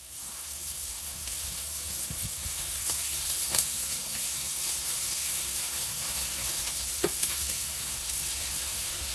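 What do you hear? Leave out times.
Pork spider steaks sizzling on a charcoal grill grate, a steady frying hiss over a low rumble. A few sharp clicks come as metal tongs touch the grate and turn the meat.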